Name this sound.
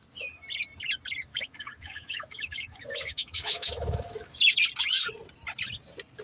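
budgerigar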